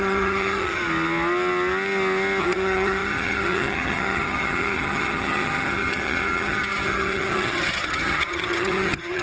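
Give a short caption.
1974 Rupp Nitro 340cc two-stroke snowmobile engine running at a steady high pitch at racing speed.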